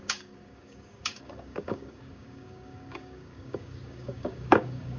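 Tools and parts being handled during hands-on repair work: a string of sharp, separate clicks and knocks, about eight in five seconds, with the loudest one near the end.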